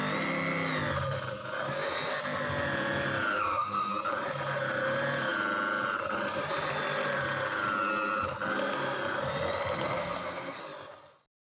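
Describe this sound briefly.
Electric hand mixer running with its beaters in a bowl of buttercream frosting as icing sugar is beaten in; its motor whine wavers in pitch as the load changes.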